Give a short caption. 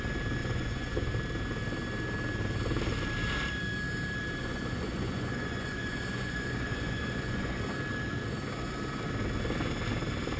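Helicopter in flight heard from inside the cabin: a steady low rotor rumble with a steady high whine over it.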